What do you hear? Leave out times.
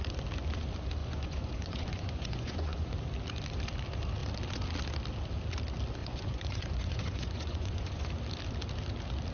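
Wind rumbling on the microphone.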